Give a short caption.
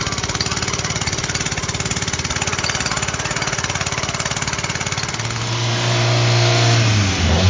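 Car engine running with a fast, even pulse.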